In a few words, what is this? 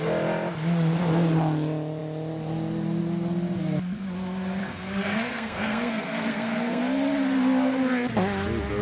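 rally car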